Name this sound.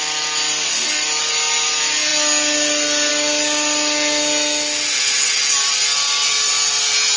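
angle grinder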